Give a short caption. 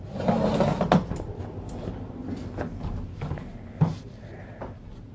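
Pen drawing on a sheet lying on a stack of paper: quiet scratching and rustling of paper.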